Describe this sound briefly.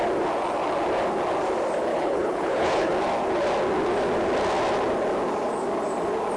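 Aircraft overhead: a loud, steady engine roar that holds without fading.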